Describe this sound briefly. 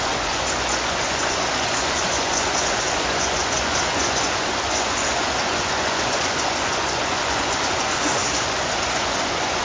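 River water rushing steadily over a rippling stretch, an even unbroken noise, with faint high ticks above it.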